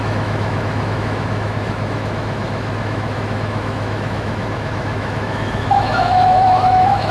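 Steady engine-like rumble from a toy remote-control excavator. About five and a half seconds in, as the arm works, it grows louder and a steady high whine joins in with a few short rising chirps.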